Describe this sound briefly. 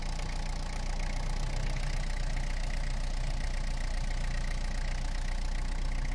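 1988 Toyota 4x4's diesel engine idling steadily with its oil filler cap off, while Seafoam is poured into the oil filler hole.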